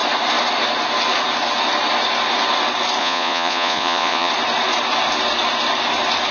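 Fire-fighting water cannons jetting water at full pressure: a loud, steady rush of spray. Underneath runs a steady machine hum from the pumps and engines.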